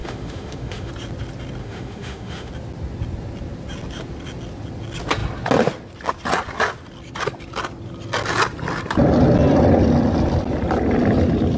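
Skateboard on an asphalt street. About halfway through, a run of sharp clacks as the board strikes the road. For the last few seconds the wheels roll over the asphalt with a steady rumble.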